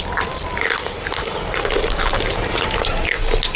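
Close-miked chewing of a crumbly grey substance, with many small sharp crunches and crackles through the mouthful.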